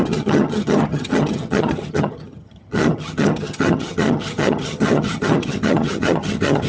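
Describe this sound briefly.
A hand rasp cutting along the belly of a wooden rifle buttstock in rapid back-and-forth strokes, shaping it down to the level of the toe plate.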